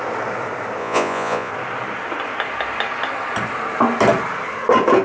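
Metal spatula scraping and tapping against a steel kadai while spinach and fish heads sizzle in it, then loud clanks of a steel lid being set on the pan about four and a half seconds in.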